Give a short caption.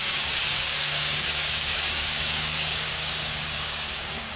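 Model trains running on the layout: a steady hiss of wheels on the rails with a low motor hum that comes and goes in stretches over the first two-thirds.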